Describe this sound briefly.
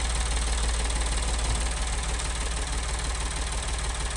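Small David Brown farm tractor's engine running steadily at low revs with a knocking clatter as it works its front loader.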